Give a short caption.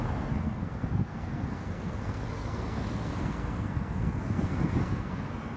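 Street traffic: cars driving past on the road close by, a steady rumble of engines and tyres.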